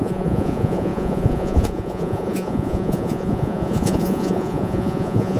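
Airliner cabin noise while taxiing after landing: a steady low rumble from the jet engines at idle and the airframe rolling on the taxiway, with a constant hum and a few faint light clicks.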